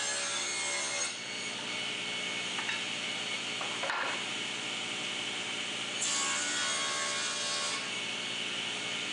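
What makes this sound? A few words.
table saw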